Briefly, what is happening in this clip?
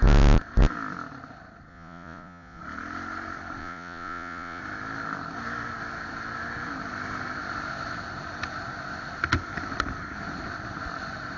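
Kawasaki 450 dirt bike's four-stroke single-cylinder engine running under throttle as it is ridden across rough ground, with a few rises in revs and sharp knocks from the bike hitting bumps.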